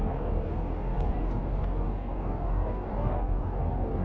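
Steady noise of a car driving along at low speed, engine and tyre noise mixed with a low rumble of wind on the microphone.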